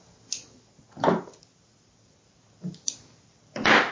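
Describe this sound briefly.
A few faint, isolated clicks.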